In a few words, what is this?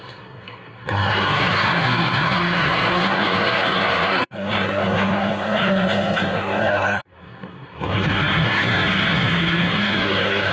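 blender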